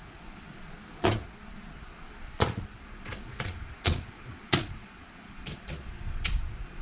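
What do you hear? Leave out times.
Casino chips clicking against each other as they are taken from stacks and counted out by hand: about ten sharp clacks at uneven intervals.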